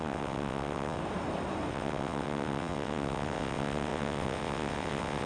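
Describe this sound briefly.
Mountain brook running over rocks: a steady, even rush of water.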